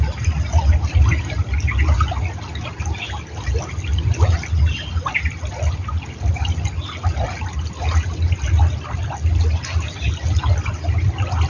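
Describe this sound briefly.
Shallow stream running and trickling over stones, a continuous scatter of small splashes over a steady low rumble.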